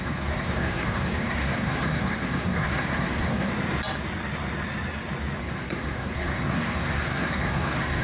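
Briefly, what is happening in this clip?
Soy-based braising sauce bubbling and sizzling steadily around pork ribs in a pan, with a few sharp clicks of metal tongs against the pan as the pieces are stirred and turned.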